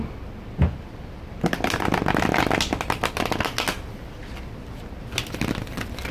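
A deck of tarot cards being riffle-shuffled by hand: a single tap about a second in, then about two seconds of rapid fluttering card clicks, and a shorter burst of clicks near the end.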